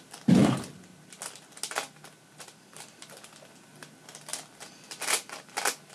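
Plastic speed cube being turned by hand: irregular clicking and clacking of the layers, with a louder dull thump about half a second in and a quicker run of clicks near the end.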